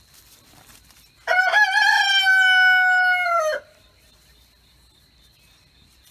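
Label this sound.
rooster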